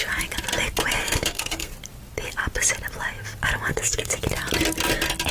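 Close-mic ASMR whispering, mixed with quick, irregular taps and clicks of long fingernails on an aluminium drink can.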